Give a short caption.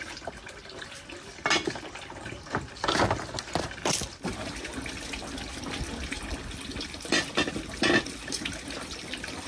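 Water trickling and splashing, with a few louder swells and several sharp knocks scattered through.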